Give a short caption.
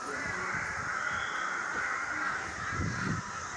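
Several crows cawing, their calls overlapping into a near-continuous chorus that starts a moment in, over a steady high hiss.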